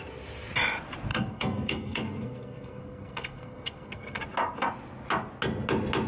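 Hammer blows on a screwdriver driven under the old rear differential bushing's metal sleeve on a Nissan 350Z, chiselling the sleeve ring to break it off the diff mount. A dozen or so sharp strikes in uneven quick runs.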